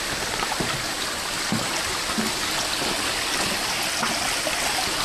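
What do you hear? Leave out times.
Small rocky mountain creek running and trickling steadily over stones, with a few light knocks scattered through.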